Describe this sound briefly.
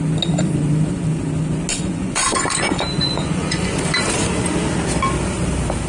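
Irregular metal clinks and taps of tools on a motorcycle crankshaft.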